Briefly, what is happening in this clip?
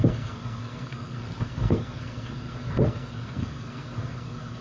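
Kitchen knife coming down on a plastic cutting board: five dull knocks at uneven intervals, over a steady low hum.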